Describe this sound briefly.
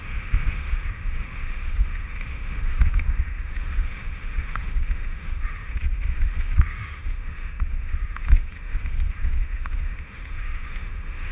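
Mountain bike rolling fast down a dirt forest singletrack: wind buffeting the on-bike camera's microphone over the rumble and rattle of tyres and frame on the trail.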